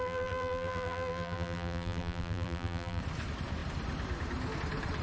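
Busy road traffic with a vehicle horn held for about a second and a half near the start, over a steady low rumble of traffic. A fainter horn sounds briefly near the end.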